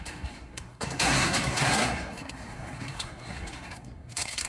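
A pan of batter lined with parchment paper is pushed onto a metal oven rack: a loud rustle and scrape of paper and rack about a second in, then a few sharp metallic clicks and clanks near the end.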